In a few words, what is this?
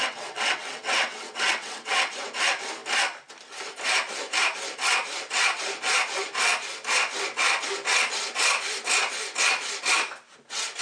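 saw and hammer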